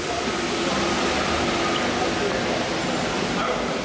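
Busy city street ambience: a steady wash of traffic noise and the voices of passers-by.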